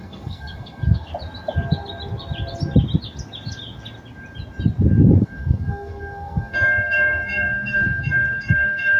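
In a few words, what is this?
crossing bell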